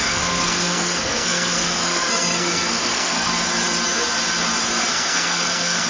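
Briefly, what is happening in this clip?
Triumph 900 Premium horizontal band sawmill running, its band blade sawing through a log as the saw head travels along the rail: a steady loud hiss over a constant machine hum.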